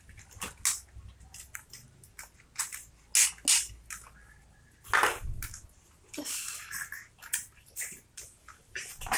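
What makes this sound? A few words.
plastic packaging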